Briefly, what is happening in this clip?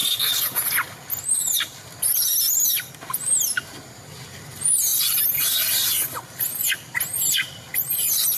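Baby long-tailed macaque crying: a run of high-pitched squeals that rise and fall, broken by harsher screams, the cries of an infant wanting to nurse.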